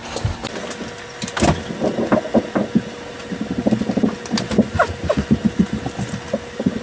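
Leather shoulder-holster straps and buckles being handled and fastened to a belt: irregular small clicks and ticks of the buckle hardware with leather and clothing rustling between them.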